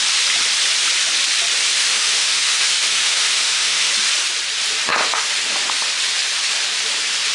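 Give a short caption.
Steady rushing of a small waterfall pouring into a shallow forest pool, with about four short splashes as hands move through the water among the stones.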